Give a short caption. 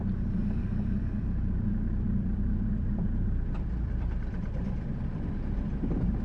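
Vehicle engine running at low revs, heard from inside the cab as the vehicle reverses slowly. A steady low drone deepens and eases in a few long stretches.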